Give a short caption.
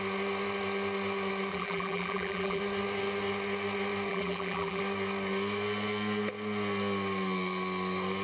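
Tricopter's electric motors and propellers heard from the onboard camera, humming steadily with the pitch wavering slightly as the throttle changes.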